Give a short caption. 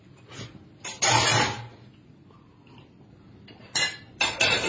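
Ceramic bowls, plates and chopsticks clinking and knocking on a dining table during a meal: a string of short, sharp clatters.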